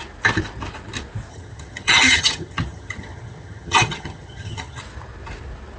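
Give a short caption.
Black vinyl electrical tape being pulled off its roll and wound around a wire splice: several short tearing pulls.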